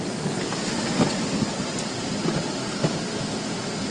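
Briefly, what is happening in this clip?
Automatic car wash heard from inside the car: a steady wash of water spray and soapy cloth strips rubbing and slapping over the windshield and body, with a few sharper slaps now and then.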